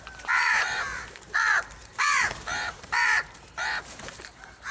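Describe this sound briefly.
A flock of house crows cawing, many short harsh calls overlapping in quick succession.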